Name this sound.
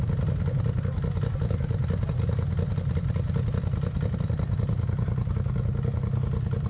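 buggy engine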